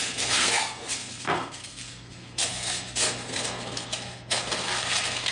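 Aluminium foil torn off the roll against the box's cutting edge, then crinkled and crimped by hand over the tops of metal bread tins, in repeated crackling bursts.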